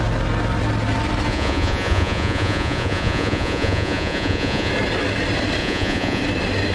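Diesel locomotives of a freight train passing close by with a steady engine drone, then loaded freight cars rolling past on the rails near the end.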